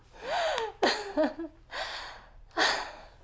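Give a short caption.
A man and a woman laughing breathlessly while hugging: about a dozen short bursts of laughter and catches of breath, several in a high voice that falls in pitch.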